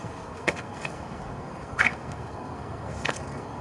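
A small front-drive recumbent trike being pedalled over concrete: three short, sharp clicks, evenly spaced about 1.3 seconds apart, over a steady background hiss.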